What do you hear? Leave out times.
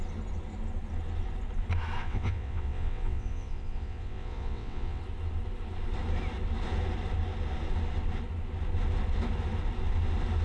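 Wind buffeting the microphone of a camera on a bicycle coasting downhill at speed, a steady, uneven low rumble.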